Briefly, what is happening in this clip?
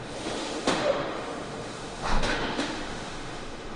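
Gym equipment giving a few sharp knocks and clanks over steady room noise.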